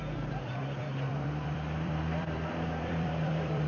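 A steady low motor hum, like an engine running at idle. Its lowest tone shifts slightly about half a second in.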